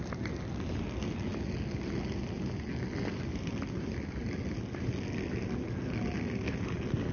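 Steady, fluctuating low rumble of wind on the microphone over faint outdoor background noise, with a few faint clicks.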